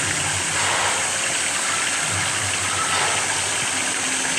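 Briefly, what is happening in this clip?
Steady rush of running water in a polar bear's pool, with faint splashes as the bear swims pushing a floating blue plastic drum.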